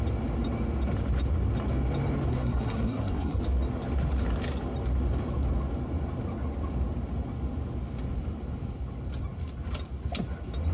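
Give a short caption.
Ford Crown Victoria's V8 engine and road noise heard from inside the cabin in slow city traffic, the engine tone rising several times as the car pulls ahead.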